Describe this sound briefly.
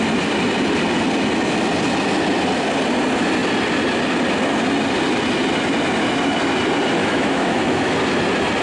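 Electric locomotive hauling a container freight train approaches.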